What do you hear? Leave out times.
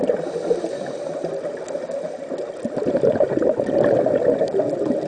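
Underwater reef ambience picked up by a diver's camera: steady gurgling, crackling water noise.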